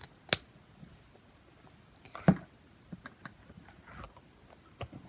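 Small clear plastic slime pot being handled and set down: scattered plastic clicks and knocks. The sharpest comes about half a second in and a duller knock about two and a half seconds in, with a few quieter taps between.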